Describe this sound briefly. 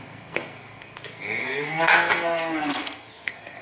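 Cow mooing.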